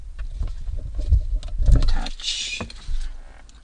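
Handling noise: heavy low bumps and many small sharp clicks, with a short hiss about two and a half seconds in.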